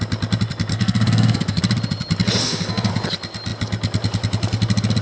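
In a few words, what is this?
ATV engine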